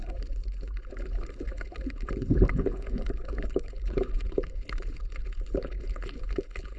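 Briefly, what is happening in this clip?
Underwater water noise over a coral reef: a steady swishing and bubbling wash with a low rumble and dense crackling clicks throughout.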